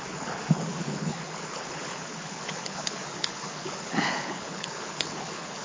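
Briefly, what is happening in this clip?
Shallow creek water flowing steadily over a riffle, with a few brief bumps of handling close by, the loudest late on.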